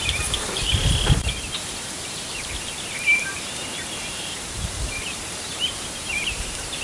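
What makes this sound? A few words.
birds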